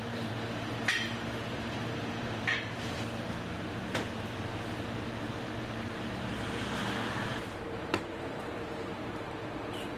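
Sharp knocks, three about a second and a half apart and one more after a short rushing swell, over a steady low machine hum.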